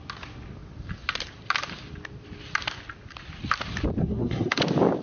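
Slalom skis scraping and carving on hard snow, growing louder as the skier nears in the last two seconds, with several sharp clacks from slalom gate poles being struck.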